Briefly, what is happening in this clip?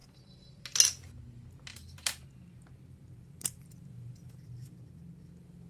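A few sharp clicks and clatters of small hard objects being handled.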